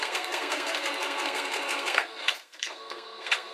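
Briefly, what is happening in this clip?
Small electric sewing machine stitching fabric, a fast, even run of needle strokes over a thin steady motor whine.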